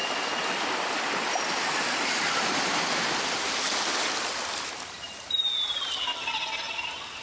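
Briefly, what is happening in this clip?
Ocean surf washing in steadily.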